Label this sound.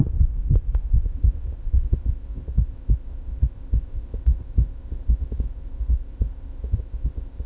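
heartbeat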